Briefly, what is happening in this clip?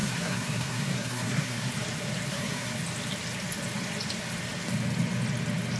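Cooking sounds.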